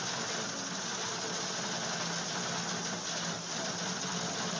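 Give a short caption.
Steady, loud machinery noise with a constant low hum, dipping briefly a few times.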